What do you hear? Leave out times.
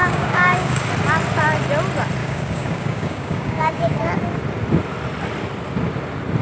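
Motorcycle engine running steadily with wind and road noise while riding. A high-pitched voice calls out briefly a few times.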